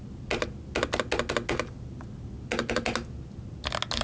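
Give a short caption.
Typing test on an NK65 Entry mechanical keyboard with lubed, switch-filmed Milky Gateron Yellow linear switches in a polycarbonate case, with an aluminium plate and a silicone dampener inside. The keys clack in fast runs broken by short pauses, with a few louder single strikes, and the typing sounds like 'butter'.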